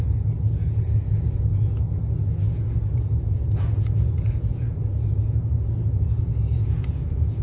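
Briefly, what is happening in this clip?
Steady low background rumble with a faint hum.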